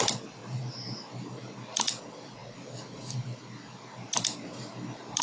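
Computer mouse button clicked four times, each click a quick double tick as the button goes down and comes back up, over a faint low hum.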